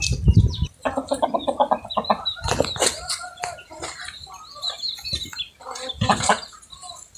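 Chicken clucking: a quick run of clucks starting about a second in, then scattered softer clucks and clicks. Two low thumps come near the start.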